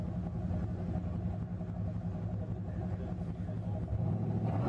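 Rock-crawling buggy's engine running steadily at low revs, then revving up about four seconds in as the throttle is opened.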